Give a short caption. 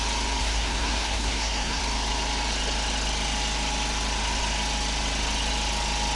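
High-pressure drain jetter running steadily: its engine-driven pump drones on without a break while water jets through the hose into the drain, with a strong hiss and a steady high whine over it.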